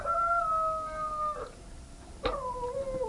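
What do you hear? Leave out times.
Domestic pig whining: two long, high-pitched calls.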